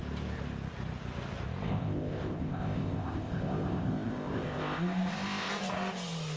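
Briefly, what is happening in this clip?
Modified off-road 4x4's engine running at a steady low rumble.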